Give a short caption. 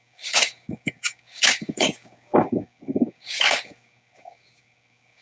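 Small steel parts (a knurled knob on a shaft, a coil spring and a bracket) being taken apart and set down on a wooden workbench.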